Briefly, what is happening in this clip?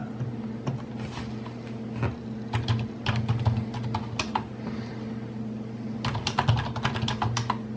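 Typing on a Logitech K400 Plus wireless keyboard: quick runs of clicks from its flat, low-profile membrane keys, coming in bursts with short pauses between.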